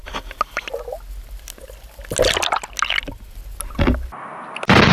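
Water sounds picked up by a camera under the surface of a pond: scattered small clicks, two short splashing thumps about two and a half and four seconds in, then a sudden loud rush of churning water near the end.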